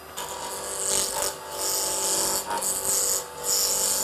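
Turning chisel roughing down a wooden pen blank spun at high speed on a pen lathe: several hissing cuts in a row, each about a second long with short breaks between, over the steady whine of the lathe's 375 W brush motor.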